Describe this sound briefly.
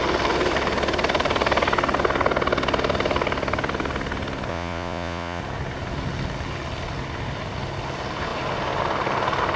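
Helicopter in flight.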